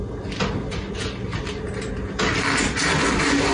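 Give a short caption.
Chef's knife sawing through the tough top of a globe artichoke on a plastic cutting board.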